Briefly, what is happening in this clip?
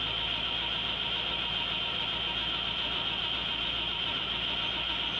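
Starter cranking the 1949 Corbitt T-22's gasoline engine, which does not catch.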